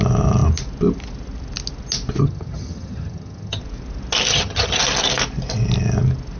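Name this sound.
Lego bricks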